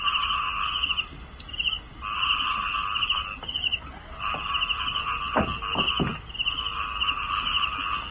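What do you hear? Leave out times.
Rice-field night chorus.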